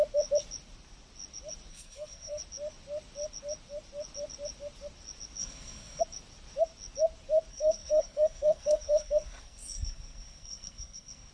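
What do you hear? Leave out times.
A cricket chirping steadily in a high pulsing series.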